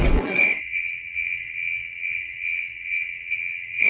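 Cricket chirping: a steady high chirp that pulses about two and a half times a second, starting abruptly under a second in.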